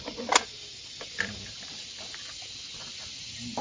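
A few short clinks and knocks of bowls and utensils being set down, the sharpest about half a second in, over a steady background hiss.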